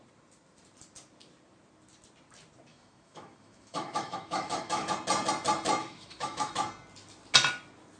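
Spoon stirring and scraping rapidly in a cooking pot: a fast clatter of strokes with a ringing note. It starts about three and a half seconds in, lasts about two seconds and comes back briefly a second later. It ends with one sharp clank.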